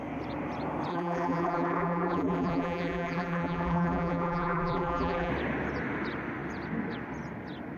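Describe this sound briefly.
Distant Ryanair Boeing 737-800 jet on landing approach.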